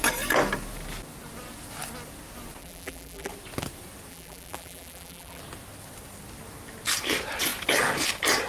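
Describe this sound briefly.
A knife cuts into a whole lemon on a wooden cutting board, with a couple of sharp knocks of the blade on the board.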